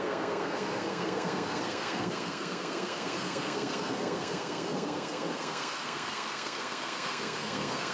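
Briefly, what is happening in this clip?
Heavy rain falling steadily.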